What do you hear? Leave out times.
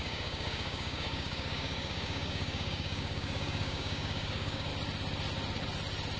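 Engine-driven mobile bandsaw mill running steadily while sengon logs are fed through the blade and sawn.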